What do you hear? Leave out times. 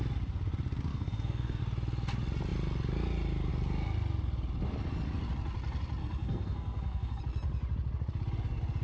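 Royal Enfield Scram 411's single-cylinder engine running steadily at low speed off-road.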